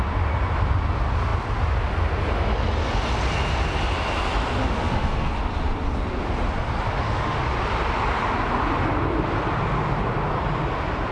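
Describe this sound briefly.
Airbus A320's CFM56 turbofan engines running with a steady jet rumble and whine as the airliner taxis onto the runway.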